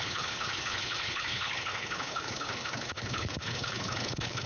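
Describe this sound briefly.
Cold start of a Fiat 480 tractor's three-cylinder 2.7-litre diesel at −7°C.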